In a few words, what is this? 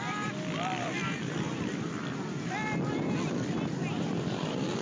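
motorcycle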